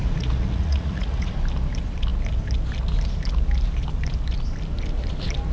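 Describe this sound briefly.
Cat lapping water from a tub.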